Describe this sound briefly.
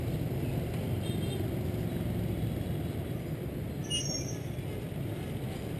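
Motor scooter riding through dense city motorbike traffic: a steady low rumble of engines and road noise.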